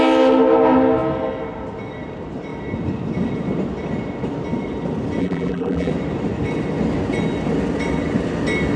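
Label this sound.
freight train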